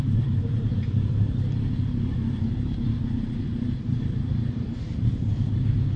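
Cat purring steadily while being stroked on the head, a continuous low rumble.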